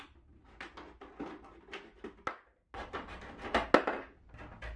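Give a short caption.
Scissors snipping through a large, thin plastic water bottle, with the plastic crackling between cuts in quick irregular snaps.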